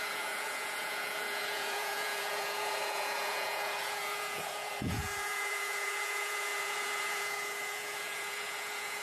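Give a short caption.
Handheld heat gun blowing steadily over wet epoxy resin, with a constant hum under the rush of air.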